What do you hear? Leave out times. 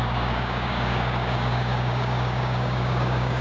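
Scania R500 truck's straight-piped V8 diesel running steadily under power as it approaches, passes close by and pulls away.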